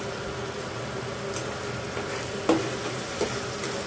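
Pork pieces sizzling steadily in pork fat in a frying pan, with one sharp knock of the spatula against the pan about two and a half seconds in.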